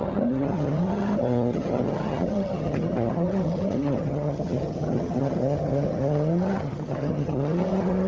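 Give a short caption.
1990 Kawasaki JS550SX stand-up jet ski's two-stroke twin, breathing through a Coffman's half-pipe exhaust, revving up and down over and over under way, over the rush of water spray.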